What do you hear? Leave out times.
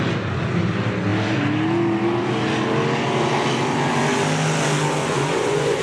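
A pack of dirt-track street stock race cars running at speed, several engines overlapping, rising and falling in pitch as the cars rev out of the turns and pass by.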